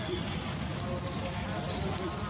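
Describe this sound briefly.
Steady, high-pitched chorus of insects with a slight regular pulse, over a low background rumble.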